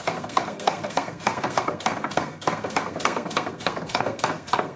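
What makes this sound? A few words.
vacuum pump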